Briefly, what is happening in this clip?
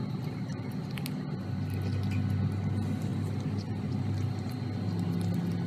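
A cat chewing raw chicken wings: wet, squishing chewing with small scattered clicks, over a steady low hum.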